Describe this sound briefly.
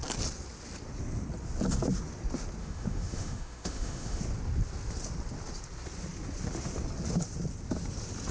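Dry field-corn stalks and leaves rustling, with scattered sharp snaps as ears are pulled off by hand, over steady low wind noise on the microphone.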